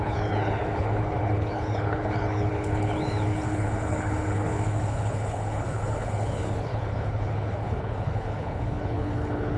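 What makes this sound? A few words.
combine harvester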